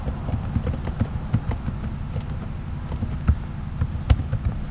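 Computer keyboard keys clicking at an irregular pace as text is typed, over a steady low hum.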